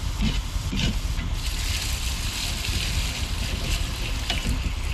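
Outdoor pot cooking: a steady hiss over a low rumble, with a few light clicks.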